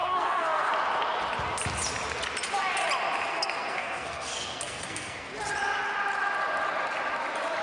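Voices in a large sports hall, with a sharp knock at the start and a few thuds on the wooden floor.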